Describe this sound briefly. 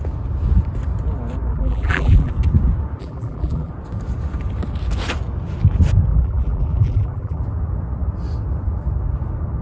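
Low steady rumble of wind on the microphone, with scattered footsteps and clicks on a concrete tee pad.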